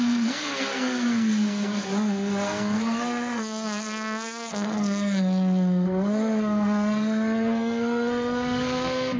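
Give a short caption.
Citroën C2 rally car's engine driven hard on a gravel stage, revs climbing and dropping back at several gear changes, louder as it nears.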